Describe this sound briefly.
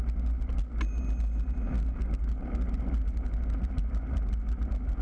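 Steady, loud rumble of wind and tyre noise on a bicycle-mounted action camera rolling along a gravel path, with the fine crackle of gravel under the tyres.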